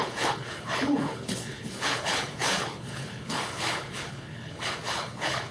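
A person panting hard with rasping breaths, about two to three a second: out of breath from the exertion of performing a karate form at full power twice in a row.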